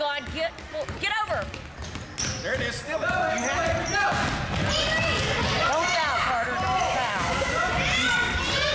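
A basketball bouncing on a hardwood gym floor amid players' and spectators' voices calling out in the hall. The voices grow louder about three seconds in.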